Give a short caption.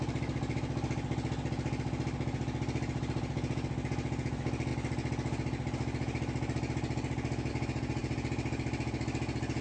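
Engine of a brick-making machine running steadily at constant speed, a continuous even hum.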